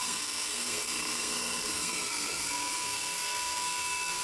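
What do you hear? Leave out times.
FX017C mini RC helicopter in flight: a steady high whine from its small electric main and tail motors and rotors. The pitch wavers and dips several times as the throttle changes.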